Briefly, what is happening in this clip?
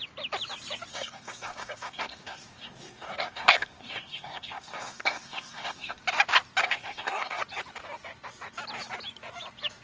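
A flock of hens clucking continuously while they feed, with many short sharp taps from beaks pecking at food on the ground.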